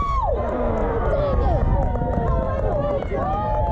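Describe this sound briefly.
Spectators shouting and cheering, several voices at once, with two long drawn-out yells.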